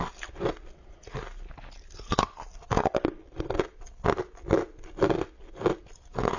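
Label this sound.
chewing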